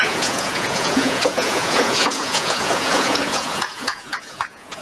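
A group of people getting up from their chairs together: a steady shuffling, rustling noise with scattered knocks and scrapes that dies down a little before the end.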